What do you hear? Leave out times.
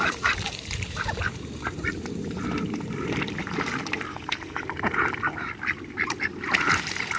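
Domestic ducks quacking on and off, many short calls overlapping.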